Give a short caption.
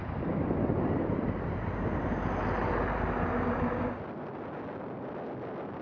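Steady wind rush over the microphone of a camera on a moving Honda Africa Twin motorcycle, with road and engine noise beneath.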